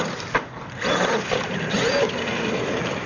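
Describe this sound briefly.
Radio-controlled monster truck running across concrete, its motor and tyres making a steady noise. Several short, sharp knocks or scrapes stand out over it.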